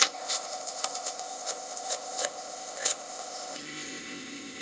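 Metal clinks and knocks from a four-jaw lathe chuck and its key being handled at the lathe spindle: one sharp clank just after the start, then scattered lighter clicks. A steady hum runs underneath.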